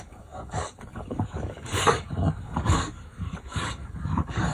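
English bulldog burrowing its face into the fleece blankets of its bed, breathing noisily through its nose and rustling the fabric in irregular short bursts.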